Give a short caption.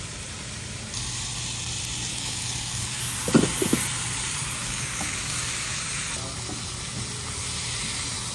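Bone-in steak sizzling as it sears in a frying pan over a gas flame.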